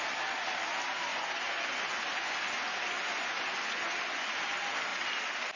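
Steady hiss of rain falling, with faint voices underneath and a brief break about five and a half seconds in.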